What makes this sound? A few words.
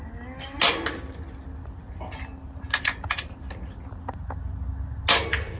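air rifle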